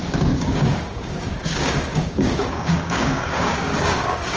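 Cardboard box being opened by hand: flaps pulled apart and handled, with faint scattered scrapes, rustles and knocks.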